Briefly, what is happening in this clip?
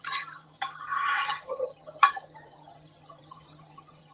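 Scattered light knocks and clicks.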